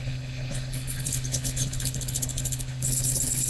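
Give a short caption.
A restored hand-operated hair clipper being worked by squeezing its handles: the steel blades click rapidly in four short runs, with a few single clicks between.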